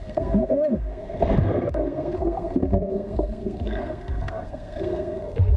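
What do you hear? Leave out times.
Muffled underwater noise from a camera held under water: water moving and gurgling around it.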